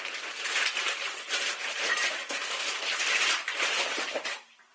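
Clear plastic parts bag crinkling and rustling as hardware is handled, with scattered small clicks and knocks of the parts. It stops abruptly about four and a half seconds in.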